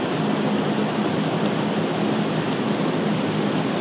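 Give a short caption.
Condenser-water plant of a chiller running: a steady rushing like falling water, with a steady low hum underneath, from the cooling tower and the condenser-loop pump.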